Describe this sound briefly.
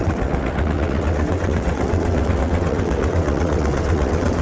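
Carrot washing machine running: its rotating drum tumbling carrots, a steady dense rattling over a low drone from the drive.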